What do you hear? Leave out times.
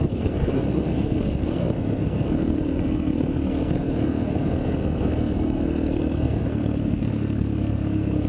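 Dirt bike engine running as the bike is ridden, its pitch stepping up and down several times with changes in speed.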